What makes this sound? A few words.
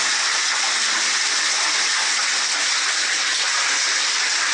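waterfall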